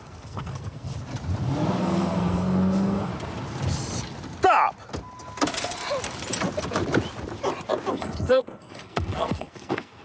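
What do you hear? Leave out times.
Police patrol car's engine running steadily as the car moves up beside the cyclist.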